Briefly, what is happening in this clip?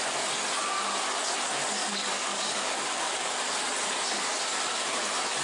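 Steady rush of moving water from an aquarium's filter and aeration.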